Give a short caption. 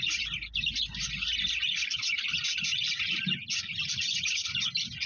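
A flock of Java sparrows in an aviary chirping rapidly and continuously, many short overlapping calls.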